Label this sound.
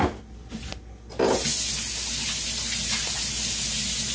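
faucet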